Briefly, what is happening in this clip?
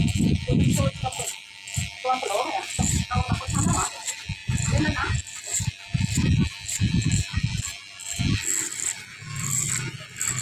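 Electric hair clipper running as it cuts short hair up the back of the neck against a comb.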